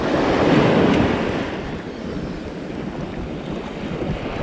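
Small waves washing in over sand in shallow surf, one wash swelling to its loudest about half a second in and then settling to a steady hiss, with wind rumbling on the microphone.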